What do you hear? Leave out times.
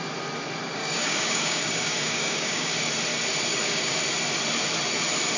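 Agrodrip fogger nozzles spraying water as fine mist under pressure.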